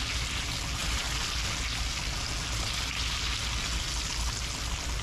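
Flour-dredged chicken pieces sizzling steadily in shallow melted shortening in a cast-iron skillet, a constant crackling hiss like rain.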